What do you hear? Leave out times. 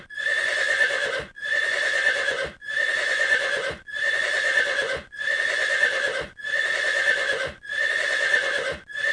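A short horse call repeated as a loop.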